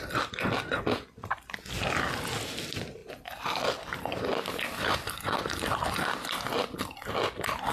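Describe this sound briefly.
Green freezer ice being bitten and chewed close to a clip-on microphone: a dense run of crisp crunches and crackles, with a few short pauses between mouthfuls.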